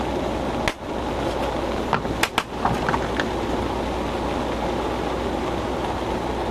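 Steady noise of heavy rain, broken by a sharp click about half a second in and three quick clicks close together around two seconds in.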